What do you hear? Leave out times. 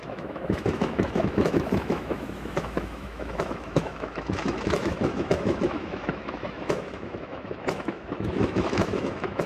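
Fireworks going off all around: a dense, unbroken crackle of pops and bangs.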